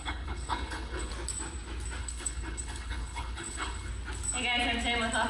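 A seven-month-old German Shepherd puppy panting over a steady low room hum, with a woman's voice briefly about four and a half seconds in.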